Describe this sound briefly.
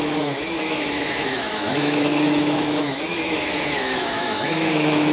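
Halo Capsule X cordless stick vacuum running on carpet with its motorised floor head.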